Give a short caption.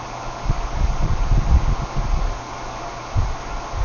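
Low, irregular rumbling and soft bumps over a steady low hum, as from handling noise picked up by a webcam's microphone.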